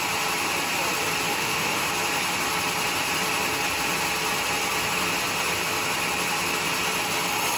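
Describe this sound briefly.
Band sawmill blade cutting through a large teak stump log, a steady sawing noise.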